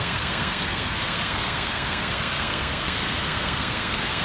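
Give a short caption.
Sgwd-yr-Eira waterfall, about 25 feet high, pouring into its plunge pool: a steady, unbroken rush of falling water.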